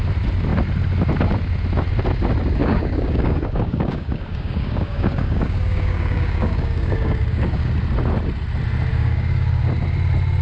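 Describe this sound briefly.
Riding on a 2020 Indian Challenger, heard from the rider's seat: the big V-twin runs at a steady low drone with wind rushing past.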